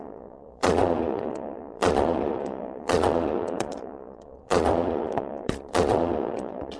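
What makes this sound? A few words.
pistol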